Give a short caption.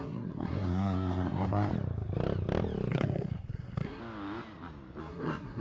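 Dirt bike engines revving on a steep dirt hill climb.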